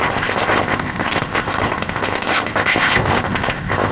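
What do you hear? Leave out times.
Dense crackling of many small sharp clicks and pops.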